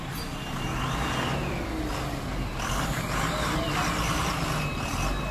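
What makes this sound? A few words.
truck engine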